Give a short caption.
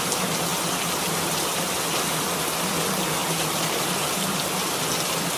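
Steady rain ambience: an even hiss of falling rain with faint scattered drop ticks and a low steady hum underneath, unchanging throughout.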